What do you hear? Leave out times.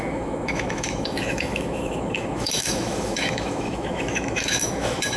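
Scattered small metallic clicks and scrapes of a Truglo front sight tool worked inside a steel Glock pistol slide to loosen the front sight screw.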